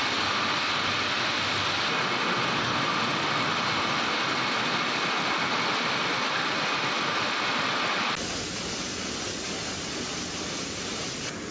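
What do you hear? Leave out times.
Shrink sleeve labeling line running: a steady, even, rushing hiss of machinery and conveyors.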